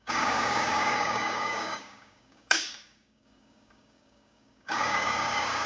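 Countertop electric blender pulsed twice in short runs of under two seconds each, churning a thick mix of crushed Oreos, condensed milk and cream. A single sharp click comes between the two runs.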